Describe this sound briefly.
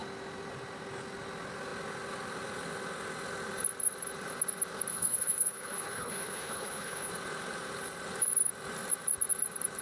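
Metal lathe running steadily.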